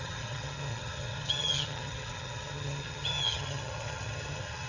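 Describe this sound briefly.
A bird calling.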